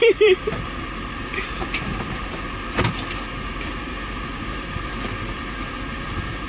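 Things clicking and knocking as a small under-counter camper-van fridge is rummaged through, with one clear knock a bit over two seconds in, over a steady mechanical hum. A brief voice sounds at the start.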